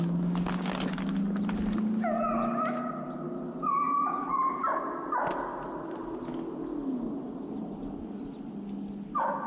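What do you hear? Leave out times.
Deer hounds baying on a trail: long drawn-out howling calls from several dogs, overlapping.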